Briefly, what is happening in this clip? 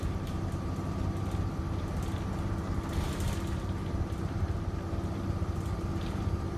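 Inside an ADL Enviro 400 double-decker bus with a ZF Ecomat automatic gearbox, under way while stuck in limp mode: a loud, steady low engine drone, a thin whine that slowly rises in pitch, and frequent clicks and rattles from the bus interior.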